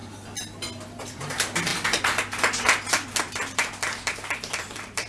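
Applause from a small audience, a patter of separate claps that builds about a second in and tapers off near the end.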